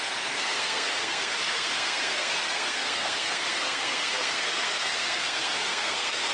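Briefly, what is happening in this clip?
White water of the Krimml Waterfalls crashing down over rock in a steady rush, heaviest in the higher-middle range.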